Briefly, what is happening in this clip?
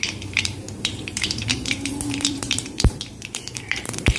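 Mustard seeds spluttering in hot oil in a kadhai for tempering. A few scattered pops come first.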